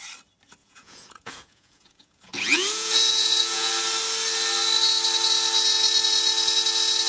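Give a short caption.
Dremel rotary tool with a routing bit cutting a PCB.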